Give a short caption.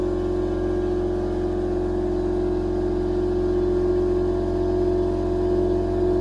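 CFMoto CForce 800 ATV's V-twin engine idling steadily.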